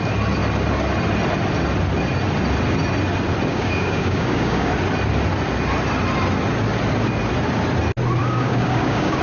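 Busy crowd hubbub and the running of electric kiddie rides at an indoor fair, a dense steady noise with a low hum beneath and a few voices. A sudden brief dropout about seven and a half seconds in.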